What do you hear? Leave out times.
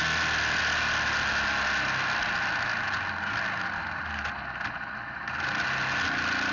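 Yamaha XT225's single-cylinder four-stroke engine running at road speed, its pitch climbing and dropping as it works through the gears, under a steady rush of wind.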